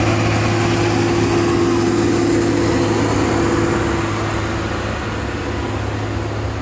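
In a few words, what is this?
tractor engine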